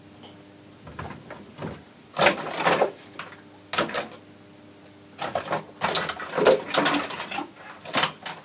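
Rummaging through tools and parts in search of a chip pin-aligning tool: irregular clattering and rustling in bursts, busiest in the second half, over a faint steady hum.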